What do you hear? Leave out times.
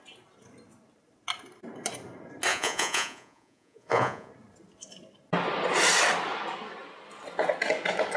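Small handling sounds of a plastic jar and a small metal lighter part.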